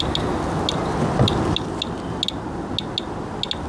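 Radalert Inspector Geiger counter clicking at random, irregular intervals, about four clicks a second, each click a detected count from a wet wipe sample of rainwater. A soft thump comes a little over a second in.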